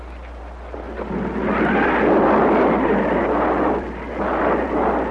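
Thunder on an old film soundtrack: a long noisy roll that swells about a second in, dips briefly, then rises again and cuts off near the end, over a steady low hum.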